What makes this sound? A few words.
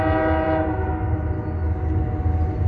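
train horn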